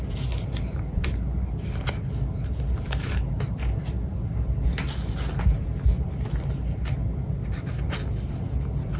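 Trading cards being handled: faint, scattered rustles and light scrapes of card stock, with a couple of soft thumps about five and a half seconds in.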